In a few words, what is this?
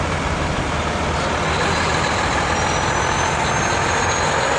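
fire truck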